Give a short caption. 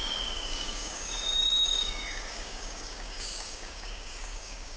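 Several birds calling and singing over a steady background hiss.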